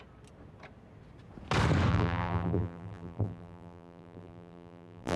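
Two shotgun blasts about three and a half seconds apart, each sudden and loud with a ring that dies away over about a second. A few faint clicks come before the first.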